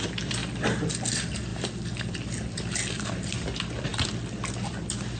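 People chewing and biting into crispy fried chicken, with faint, irregular small crunches and clicks throughout.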